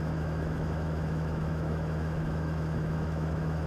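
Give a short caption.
Suzuki DL650 V-Strom's V-twin engine running at a steady cruise, an unchanging hum with road and wind noise underneath.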